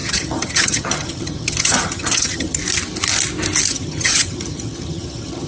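Cat gnawing on a wicker basket handle: a run of short, dry crunches and creaks from the woven wicker, two or three a second, stopping about three-quarters of the way through.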